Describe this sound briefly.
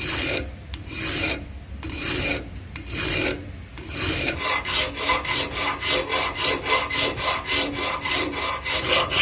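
Hand files rasping on the steel of an axe head clamped in a vise, working the eye.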